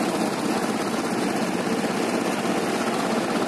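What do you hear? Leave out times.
Small portable wheat thresher running steadily under load as wheat sheaves are fed into its drum, with a constant, even machine drone.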